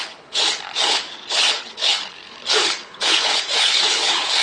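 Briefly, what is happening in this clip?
The small servo of a foam RC jet's air brake buzzes as it drives the brake panel open and closed.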